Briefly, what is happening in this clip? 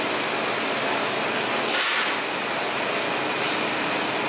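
Steady hum and hiss of cooling machinery, from drink fridges and an ice cream display freezer.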